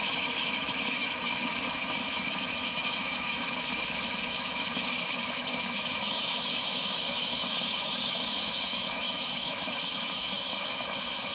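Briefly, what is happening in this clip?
Float valve refilling a rusty iron toilet cistern after a flush: water hisses through the valve and splashes into the tank.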